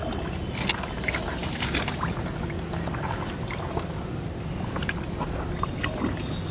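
Fingers sorting earthworms out of wet mud in a metal bowl, giving scattered small clicks and squelches over a steady low rumble.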